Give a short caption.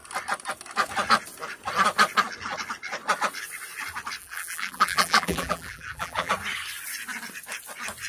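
A flock of domestic ducks, white Pekins among them, quacking together in a rapid, overlapping chorus.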